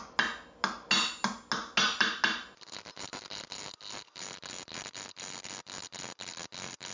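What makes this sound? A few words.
torch, hammer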